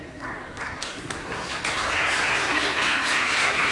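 Congregation applauding in a large hall. The clapping builds about a second in and is full and steady for the second half.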